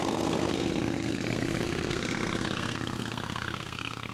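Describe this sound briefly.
Harley-Davidson motorcycle's V-twin engine passing by.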